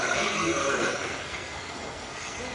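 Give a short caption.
Indistinct voices and background chatter.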